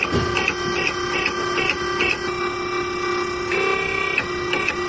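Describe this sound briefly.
Hydraulic hose crimping machine running.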